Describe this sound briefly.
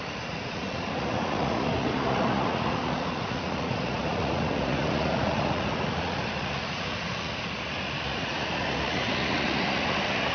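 An Airbus A320's CFM56-5 turbofan engines run at low taxi power as the jet turns onto the runway.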